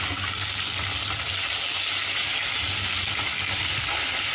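Chicken pieces deep-frying in a pot of hot oil: a steady, even sizzle.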